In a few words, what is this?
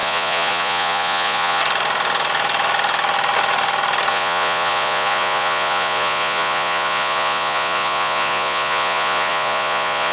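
toy steam engine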